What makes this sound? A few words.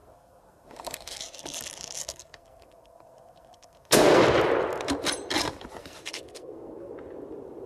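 rifle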